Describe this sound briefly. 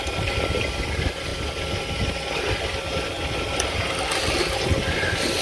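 Boat engine running steadily, with wind buffeting the microphone and water washing past the hull.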